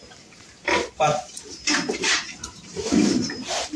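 Pigs grunting faintly, several short grunts spread through the few seconds.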